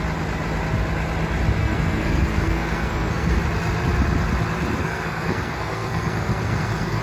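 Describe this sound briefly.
New Holland T6.175 tractor's six-cylinder diesel engine running steadily.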